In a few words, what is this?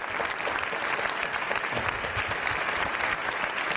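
applause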